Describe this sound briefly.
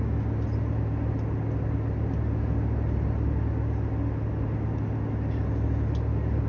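Airbus A320 cabin noise in flight.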